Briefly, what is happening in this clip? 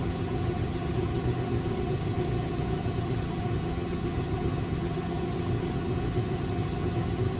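Steady electrical hum made of several fixed tones over a constant hiss, unchanging, with no other sound: the background noise of a blank stretch of video recording.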